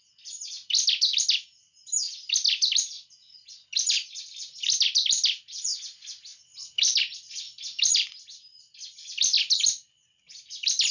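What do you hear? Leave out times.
Bar-winged prinia (ciblek) singing.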